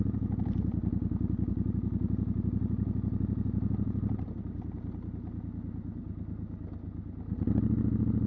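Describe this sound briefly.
Triumph Scrambler motorcycle engine and exhaust riding at low speed, recorded raw from the rider's position.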